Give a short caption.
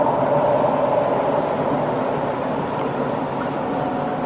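Rhaetian Railway passenger train running along the line: a steady rumble of wheels on rails that slowly fades as it draws away.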